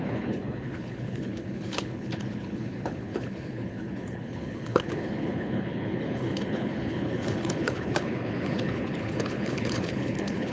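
Steady low rumble inside a Taiwan High Speed Rail train cabin at speed, with light clicks and rustles as a cardboard snack box is opened on the tray table; one sharper click comes a little before the middle.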